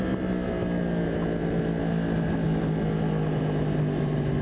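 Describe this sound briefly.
Aprilia Tuono motorcycle engine heard onboard at track speed.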